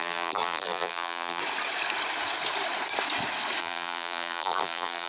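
Floodwater rushing steadily through a breach in a brick village road, with a few short sharp knocks or splashes about half a second in and again near the end.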